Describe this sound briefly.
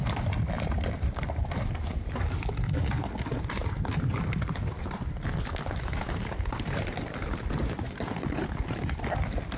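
Horses' hooves clopping irregularly on a stony dirt trail as a string of trail horses walks along, over a steady low rumble.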